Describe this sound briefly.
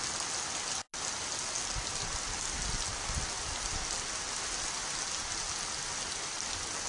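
Steady hiss of light rainfall.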